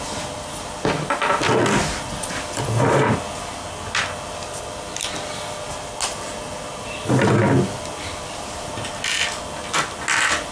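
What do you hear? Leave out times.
Plastic K'nex rods and connectors clicking and tapping as they are handled and snapped together, a few dozen faint, irregular clicks with a handful of louder ones.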